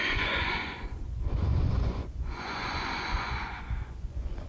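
A woman breathing deeply and audibly while holding a reverse plank: a long breath, a shorter one, then another long one, fading out near the end.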